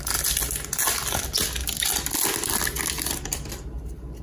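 Foil wrapper of an Upper Deck MVP hockey card pack crinkling and tearing as it is ripped open: a string of rustles and crackles that dies away near the end.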